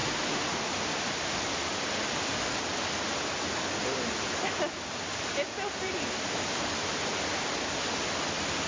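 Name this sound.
waterfall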